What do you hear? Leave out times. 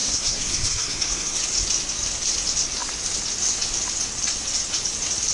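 Meatballs frying in a pan: a steady sizzle with scattered crackles and pops.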